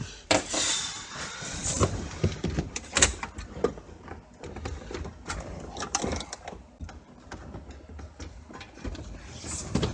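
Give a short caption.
Scattered plastic clicks, knocks and rustling as hands work under a Ford ZX2's dashboard, prying a trim cover loose.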